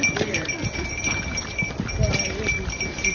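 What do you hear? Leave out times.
Footsteps on a dry dirt trail, irregular steps scuffing over soil and small stones.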